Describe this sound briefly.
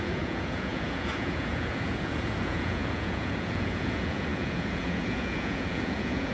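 Freight train wagons rolling past at steady speed.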